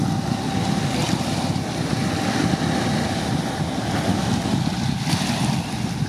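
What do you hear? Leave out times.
Wind buffeting the microphone in a steady low rumble.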